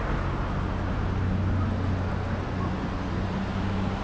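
A vehicle driving along a road: a steady low engine drone under a continuous rush of road and wind noise.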